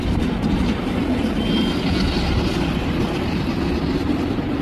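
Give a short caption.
Steady rushing noise of water and wind on the microphone as a swimmer swims breaststroke in a pool.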